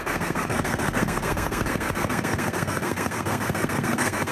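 Ghost-hunting spirit box sweeping through radio stations: a steady, fast, even chopping of static with no words coming through.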